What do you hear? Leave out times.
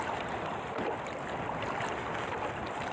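Choppy sea water lapping against the hull of a small wooden outrigger canoe in strong wind.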